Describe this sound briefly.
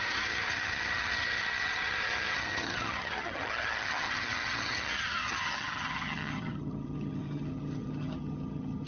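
DeWalt reciprocating saw cutting through black plastic sewer pipe.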